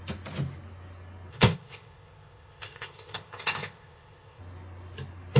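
Scattered knocks, clicks and clatters of things being handled, with the loudest thump just before the end, over a steady low hum.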